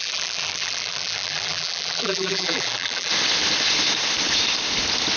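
Pieces of curry-marinated pork spare ribs deep-frying in hot oil in a wok, as more pieces are dropped in: a steady, dense sizzle and crackle.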